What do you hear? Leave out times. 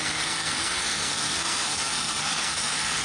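Light super stock pulling tractor's turbocharged, alcohol-burning engine at full throttle on a pull.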